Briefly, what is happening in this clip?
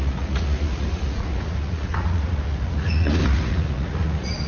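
Table tennis balls ticking: a handful of sharp, irregular plastic-ball clicks over a low, steady hum.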